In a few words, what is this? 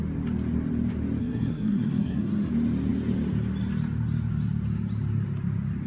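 engine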